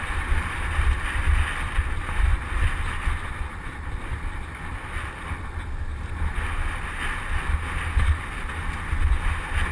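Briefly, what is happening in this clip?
Wind buffeting a bike-mounted camera's microphone while a mountain bike rides fast over a dirt road, with a steady uneven rumble and the hiss of tyres on dirt.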